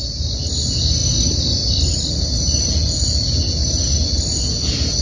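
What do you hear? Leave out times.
Night-time tropical forest insect chorus: a steady, high-pitched shrill of crickets and other insects.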